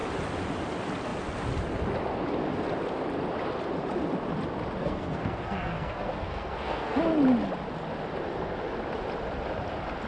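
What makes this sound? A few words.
river rapids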